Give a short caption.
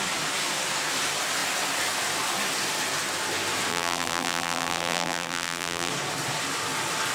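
Steady rush of water jetting from two pump hoses into a flood test tank and churning against a flood door.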